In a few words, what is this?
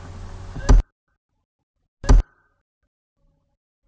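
knock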